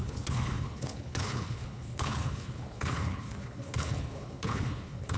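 A basketball being dribbled on a hardwood gym floor: about seven even bounces, a little more than one a second, each echoing around the gym.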